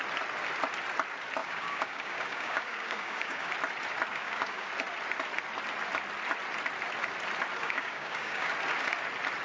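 A large audience applauding steadily: a dense, even wash of many hands clapping.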